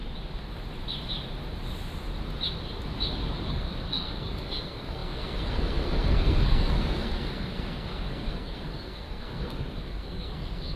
午沙村, Beigan Township - Small port
Small port, Small village, Sound of the waves, Birdsong
福建省 (Fujian), Mainland - Taiwan Border, 13 October 2014